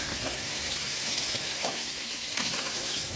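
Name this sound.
frying food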